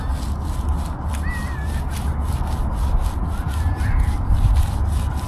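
Steady rubbing and scraping noise with a low rumble and many small ticks; two brief faint chirps about a second and a half and four seconds in.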